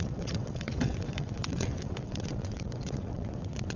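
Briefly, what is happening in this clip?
Wood fire crackling in a fireplace: irregular sharp pops and snaps, a few of them louder, over a steady low rumble.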